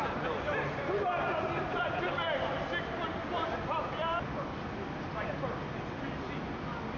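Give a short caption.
Indistinct voices of players and coaches talking and calling out across the practice field, over a steady low hum.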